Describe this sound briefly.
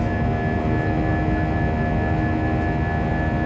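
Airbus A320's jet engines during the climb after takeoff, heard inside the cabin: a steady drone with a hum of several steady tones over a low rumble.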